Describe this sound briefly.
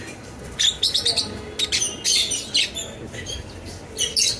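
A flock of peach-faced lovebirds chirping.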